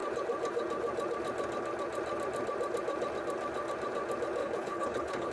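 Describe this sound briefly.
Bernette B38 computerized sewing machine running steadily as it stitches out programmed lettering from its memory, with a steady motor whine under the needle's rapid rhythm.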